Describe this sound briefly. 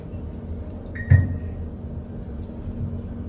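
Schindler 5500 traction elevator car in travel, giving a steady low hum.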